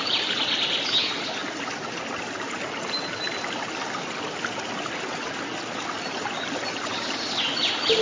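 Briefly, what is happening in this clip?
Steady trickle of running water, with small birds chirping in three short bouts.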